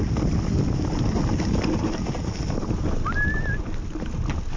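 Mountain bike ridden fast down a dirt trail: wind buffeting the camera microphone over rumbling tyres and quick rattles and knocks from the bike. A brief high squeal sounds about three seconds in.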